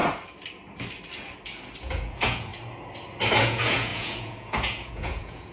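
A metal roasting tray clanking as it is lifted and slid onto the oven rack, with a longer scrape in the middle. The oven door opens and shuts around it with clunks and knocks.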